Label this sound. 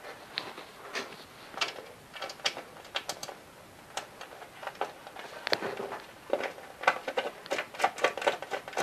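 screwdriver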